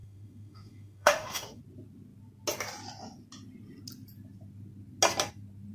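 A metal ladle knocks against the aluminium kadai and the steel plate as boiled shark pieces are lifted out and set down: three light clinks several seconds apart over a faint steady hum.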